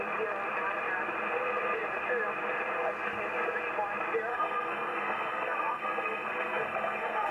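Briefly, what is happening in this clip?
Drake R8 communications receiver's speaker giving steady shortwave static confined to a narrow voice band, the open channel between transmissions, with weak, unreadable voice traces in the noise at times.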